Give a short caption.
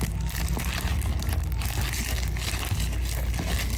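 Plastic spatula stirring white glue and slime activator in a plastic bowl, with a continuous run of sticky, wet crackles and small clicks as the glue thickens into stringy slime.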